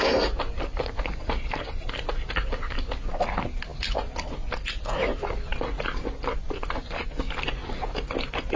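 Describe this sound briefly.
Close-miked eating of spicy noodles and fish tofu: continuous wet chewing and smacking, broken by about six louder slurps of noodles.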